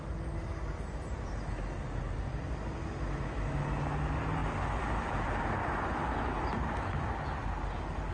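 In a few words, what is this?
car engine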